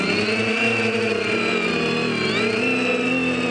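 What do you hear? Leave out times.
Quadcopter's four Tiger Motors MT2216-9 1100kv brushless motors driving APC 9x4.7 propellers, a layered whine and buzz that keeps rising and falling in pitch as the throttle changes.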